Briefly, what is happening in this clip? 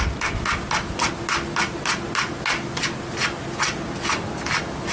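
Metal parts of a bench drill stand being handled, with scattered clinks and knocks of metal on metal.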